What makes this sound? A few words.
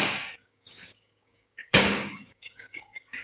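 impact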